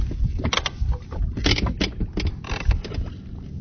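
Boat sitting on choppy water: irregular small knocks and short splashy sounds against the hull over a steady low rumble.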